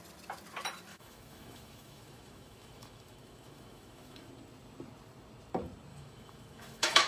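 Soup simmering in a stainless steel pan while a wooden spatula stirs it, with a few brief knocks and scrapes against the pan, the loudest near the end.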